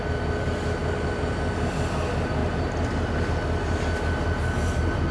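Diesel locomotive engine running with a steady low rumble and a faint steady whine above it as it slowly pushes a steam locomotive along the track.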